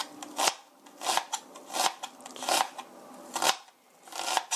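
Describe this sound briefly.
Kitchen knife slicing through a scored onion on a plastic cutting board, each stroke a crisp cut ending in a tap on the board.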